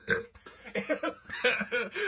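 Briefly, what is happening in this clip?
A man burping, coughing and gagging in a run of short throaty bursts, the sounds of someone fighting the urge to vomit after eating surströmming.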